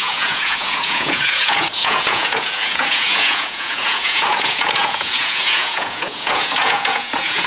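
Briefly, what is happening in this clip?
Metal baking trays and a long metal peel clinking and scraping against the mouth and floor of a wood-fired bread oven as trays of croissants are slid in, with a continuous clatter of small metallic knocks.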